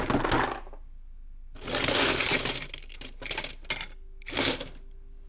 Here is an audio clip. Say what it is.
Sound effects > Other mechanisms, engines, machines
shop foley-011
bam, oneshot